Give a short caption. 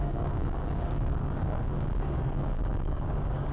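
Steady low rumble of a car on the move, engine and road noise.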